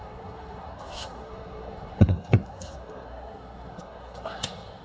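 Two dull thumps in quick succession, with a few light clicks before and after, over a steady low room hum.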